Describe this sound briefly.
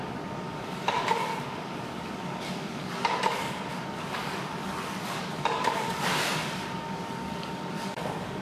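Hand-cranked flywheel meat slicer turning slowly and slicing cured meat.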